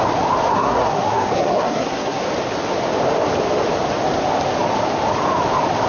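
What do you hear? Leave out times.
Soft, steady water-like rushing noise from an ambient sound bed, with two faint slow swells.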